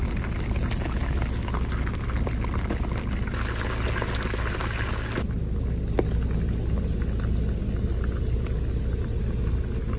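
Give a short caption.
Hot oil sizzling as chicken feet deep-fry, over a steady low rumble.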